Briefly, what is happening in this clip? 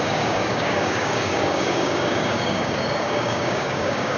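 Container wagons of a 4,000-ton freight train rolling past: a steady noise of steel wheels on rail, with a faint thin high squeal over it.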